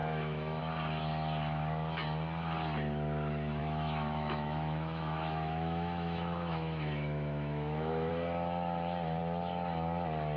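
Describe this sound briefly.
Backpack two-stroke brush cutter running at high throttle while cutting grass with a metal blade. The engine note wavers up and down again and again as the blade swings side to side and bites into the grass.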